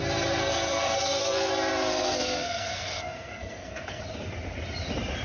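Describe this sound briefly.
Horn of the lead diesel locomotive of a CSX double-stack intermodal train.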